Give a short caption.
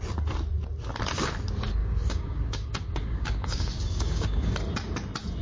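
Sheets of a homemade paper blind bag rustling and crinkling as they are handled, flipped and unfolded by hand, with dense crackling throughout.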